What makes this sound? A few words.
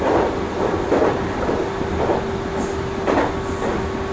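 electric train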